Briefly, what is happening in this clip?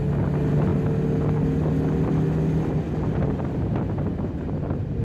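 Mazda Miata's four-cylinder engine heard from inside the cabin, driven hard on track.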